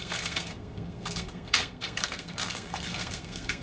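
Plastic candy packaging crinkling and crackling in quick, irregular bursts as it is handled.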